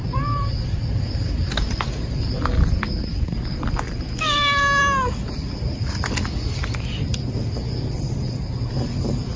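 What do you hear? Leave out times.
A black-and-white stray cat meowing a few times.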